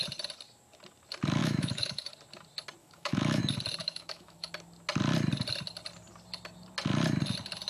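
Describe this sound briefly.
Poulan 4200 two-stroke chainsaw being pull-started.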